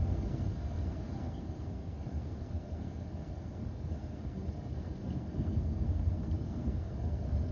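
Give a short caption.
Steady low rumble of a moving bus's engine and tyres on the road.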